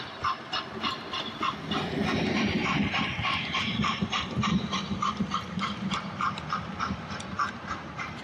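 OO gauge model steam locomotive running with a regular chuffing beat, about three beats a second, over a steady rumble of wheels on track that grows louder from about one and a half to four and a half seconds in.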